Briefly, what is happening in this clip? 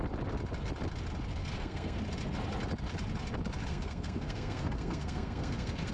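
Loud, steady rumble of vehicle and wind noise that never lets up.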